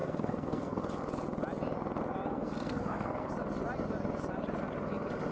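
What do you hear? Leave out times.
Helicopter flying, a steady, loud rotor and engine noise.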